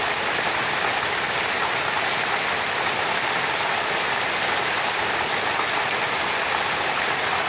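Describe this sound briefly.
Heavy rain falling steadily on trees and ground: a dense, even hiss of drops that stays at one level throughout.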